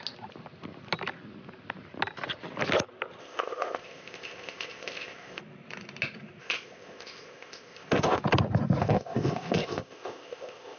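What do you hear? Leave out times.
Handling noises of kitchen items on a tabletop and of the handheld phone: irregular knocks, clicks and scrapes.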